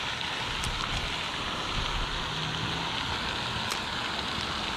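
Steady splashing hiss of water falling from a pond's spray fountain, with a single sharp click about four seconds in.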